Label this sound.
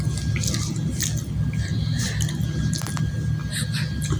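chewing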